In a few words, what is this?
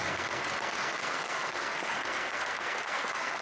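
audience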